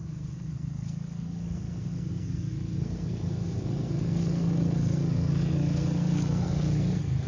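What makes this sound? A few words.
vehicle engine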